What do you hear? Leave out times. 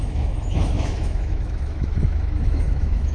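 Truck engine running with a steady low rumble.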